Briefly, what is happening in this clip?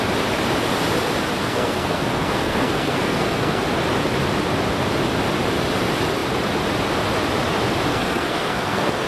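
Flooded river water rushing out across a beach into the ocean, a loud, steady roar of churning brown standing waves.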